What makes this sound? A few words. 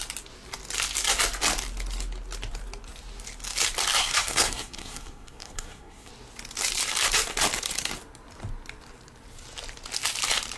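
card pack wrapper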